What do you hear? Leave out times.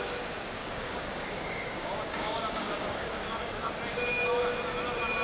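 Track-cycling start-clock countdown beeps.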